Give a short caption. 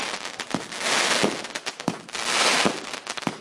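Firework finale barrage.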